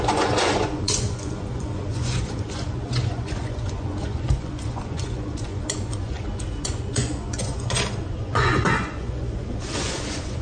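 Kitchen handling sounds: plastic grocery bags rustling and crinkling, with scattered light clicks and knocks of produce and a stainless steel pot being handled. The loudest rustle and knock comes about three quarters of the way through, over a steady low hum.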